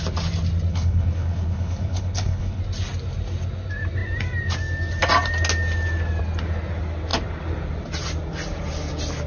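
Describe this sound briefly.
Steel mason's trowel scraping and tapping wet mortar over and over as it is packed onto the top of a concrete pillar around a wooden beam, in short irregular scrapes and clicks, over a steady low hum.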